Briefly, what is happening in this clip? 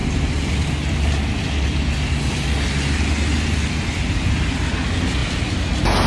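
Road traffic on a wet highway: a steady low rumble of passing cars with tyre hiss on the wet road.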